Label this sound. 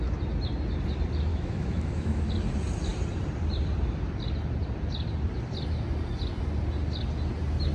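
bird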